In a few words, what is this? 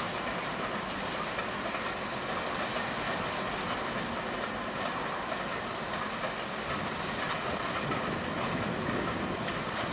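train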